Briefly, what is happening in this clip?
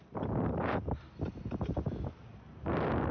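Wind buffeting the on-ride camera's microphone as the Slingshot capsule swings and flips on its bungee cords, coming in several rushes.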